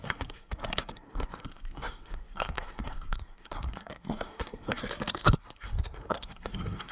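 A trail runner's footsteps crunching on loose stony ground, with the clicks of trekking-pole tips striking rock, a quick irregular patter. One sharper knock stands out about two-thirds of the way in.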